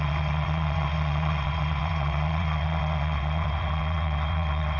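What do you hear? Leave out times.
Multirotor drone's motors and propellers humming steadily, heard through the onboard camera.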